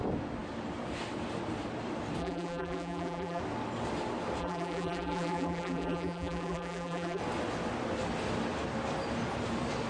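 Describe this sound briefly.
JR Kyushu 415 series electric multiple unit running along the station track, a steady train rumble that slowly grows louder as it comes past.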